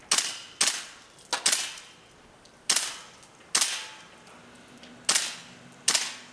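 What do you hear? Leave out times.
WE SCAR gas-blowback airsoft rifle firing single shots, each a sharp crack with the bolt cycling, about thirty in all.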